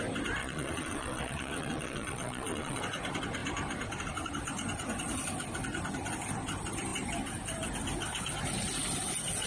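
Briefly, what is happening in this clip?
Horizontal flow-wrap packing machine running.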